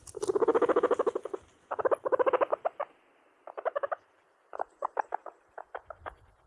Purring sound of a guinea pig